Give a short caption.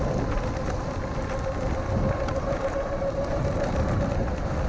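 Electric bike's 48V 1000W rear hub motor whining steadily under throttle.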